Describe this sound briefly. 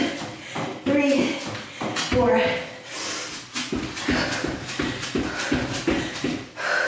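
Rapid, rhythmic footfalls of sneakers landing on an exercise mat during running in place with high knees and hops, with a person's voice heard now and then.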